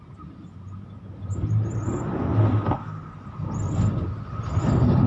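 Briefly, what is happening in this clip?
Road traffic crossing a bridge.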